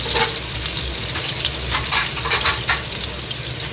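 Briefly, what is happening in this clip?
Thin-sliced pork belly rolls frying in plenty of cooking oil in a nonstick pan: a steady sizzle.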